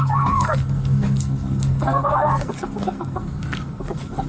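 Backyard hens clucking in two short bouts, one at the start and one about two seconds in, over scattered small clicks of the birds scratching and pecking in dry dirt. A steady low hum runs underneath.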